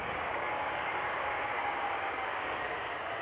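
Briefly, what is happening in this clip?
Airbus A220-100's Pratt & Whitney PW1500G geared turbofans running as the airliner rolls out after landing and taxis past.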